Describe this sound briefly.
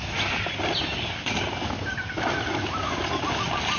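Birds calling in the background.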